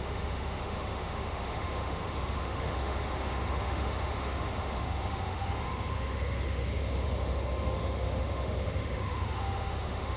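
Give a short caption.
Scania R480's 13-litre six-cylinder diesel idling steadily, heard from inside the cab.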